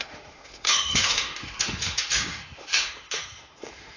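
Steel tube farm gate and its latch being handled, with several metallic clanks and rattles and a high ringing after the knocks.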